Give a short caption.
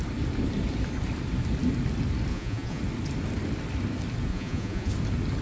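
Steady rain falling in a thunderstorm, with a continuous low rumble of thunder underneath and scattered ticks of single drops.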